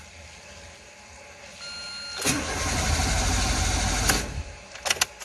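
Starter motor cranking the Renault Logan 1.6's four-cylinder engine for about two seconds, starting about halfway through; the engine turns over but does not catch.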